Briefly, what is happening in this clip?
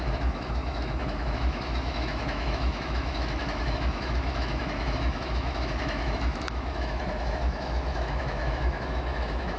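GE ES44AC diesel-electric locomotive with its V12 GEVO diesel engine idling steadily: a low, pulsing rumble with a steady whine above it.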